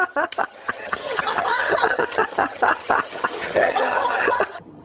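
A person laughing hard in quick, repeated bursts, cut off suddenly about four and a half seconds in, leaving only a faint steady hum.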